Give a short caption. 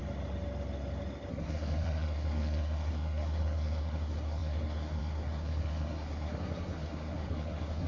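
John Deere tractor diesel engines running steadily under load while a tipping silage trailer is raised to unload.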